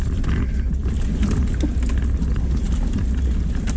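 Jeep driving slowly over a rocky dirt trail: a steady low rumble from the engine and drivetrain, with scattered knocks and rattles as the tyres climb over loose rock.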